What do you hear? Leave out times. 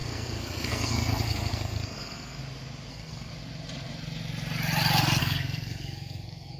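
Road traffic: motor scooters, motorcycles and cars driving past.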